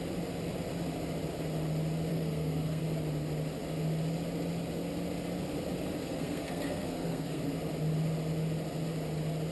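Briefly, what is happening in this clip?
Jeep TJ trail rig's engine running as it drives slowly down a dirt trail, a steady drone that swells and eases with the throttle over low tyre and drivetrain rumble.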